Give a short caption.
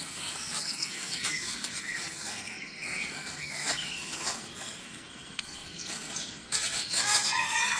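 Wild birds calling, with short chirps throughout.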